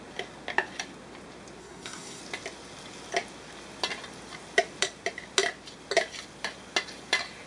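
Irregular clicks and scrapes of a metal spoon against a glass chopper bowl as chopped onion, garlic and cilantro are knocked out into ghee in a skillet. About two seconds in, a faint sizzle starts as the vegetables hit the hot fat.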